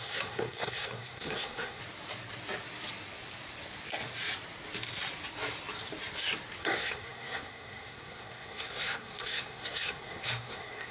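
Kitchen knife chopping fresh parsley on a plastic cutting board: irregular taps and scrapes of the blade against the board, coming in clusters with a quieter pause a little past the middle.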